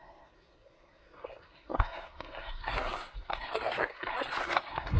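Water splashing and sloshing in irregular bursts, starting about two seconds in and growing louder.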